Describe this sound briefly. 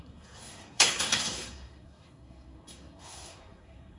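Metal telescopic drawer slide being set in place against an MDF drawer side.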